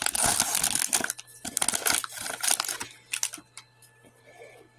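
Foil trading-card pack wrapper being torn open and crinkled by hand: dense crackling for about the first second, then scattered softer crinkles and clicks that die away about three and a half seconds in.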